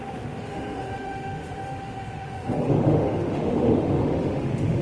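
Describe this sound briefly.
Steady heavy rain during a thunderstorm.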